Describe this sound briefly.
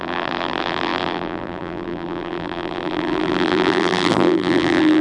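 Camouflaged Corvette C8 ZR1 prototype's twin-turbo V8 running hard as the car passes on track several times, the engine note rising and falling through the gears.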